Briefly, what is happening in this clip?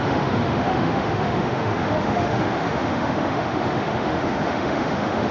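The River Ganga in full flood after heavy rain, its water rushing with a steady, even sound.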